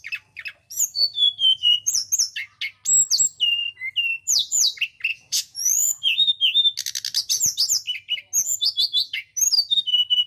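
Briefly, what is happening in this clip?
Male tledekan gunung, a Cyornis blue flycatcher, singing continuously: a fast, varied stream of high whistles, slurred notes and rapid trills with only brief pauses.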